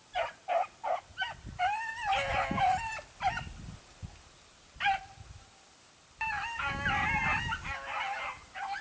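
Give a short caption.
Beagle baying on a cottontail's trail: runs of short barks and longer drawn-out bays, the sound of a hound giving tongue as it runs a rabbit. A few low rumbles on the microphone come and go beneath it.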